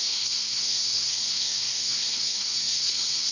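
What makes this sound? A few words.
water spray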